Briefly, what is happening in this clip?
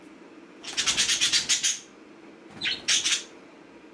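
Budgerigar calling.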